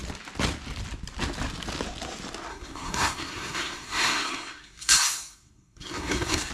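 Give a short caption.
A woven plastic rice sack rustling and crinkling as a hand digs into it to scoop rice. Rice is poured into a rice cooker's inner pot in a few short, hissing pours.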